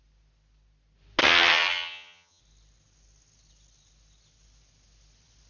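A single dueling-pistol shot about a second in, its report dying away within a second.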